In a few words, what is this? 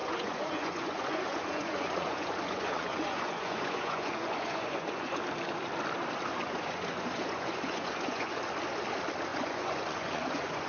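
river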